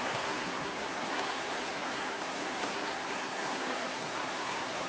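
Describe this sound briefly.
Shallow river rushing over rocks in a riffle: a steady, even roar of running water.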